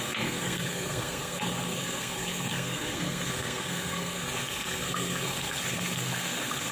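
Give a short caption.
Pieces of half-cake dough deep-frying in hot oil, a steady sizzle, with a few light knocks of a wooden spatula as the pieces are turned.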